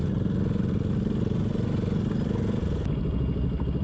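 Motorcycle engine running at low speed on a rough dirt track, then easing off a little under three seconds in as the throttle is rolled back.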